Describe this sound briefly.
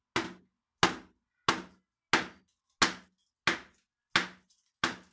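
Hammer blows against termite-eaten wooden battens under a concrete ceiling, knocking the wood loose.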